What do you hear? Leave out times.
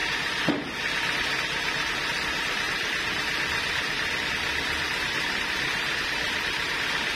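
Band sawmill running steadily with the blade spinning free between cuts: a constant mechanical hum topped by a high whine.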